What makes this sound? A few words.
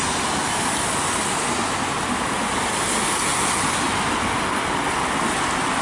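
train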